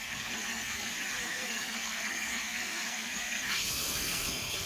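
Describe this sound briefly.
LNER A4 Pacific No. 4498 Sir Nigel Gresley standing with steam hissing steadily from its open cylinder drain cocks.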